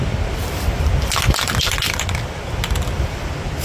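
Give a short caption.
Aerosol spray-paint can hissing in long steady passes, broken by short spells of rapid rattling: the can being shaken, its mixing ball knocking inside.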